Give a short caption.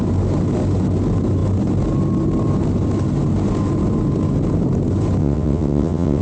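Twin Suzuki outboard motors running steadily under load while towing a boat, a constant drone with the rush of the churning wake behind them.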